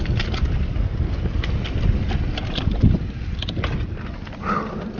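Electric bike riding fast along a dirt trail: a steady rumble of wind on the microphone and tyres on the ground, with scattered clicks and rattles from the bike over bumps.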